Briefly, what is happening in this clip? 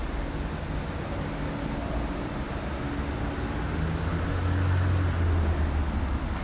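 Road traffic.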